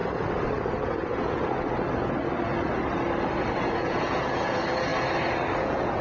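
Steady vehicle noise with a faint hum running through it.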